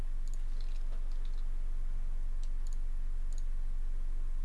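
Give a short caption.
Computer mouse clicking.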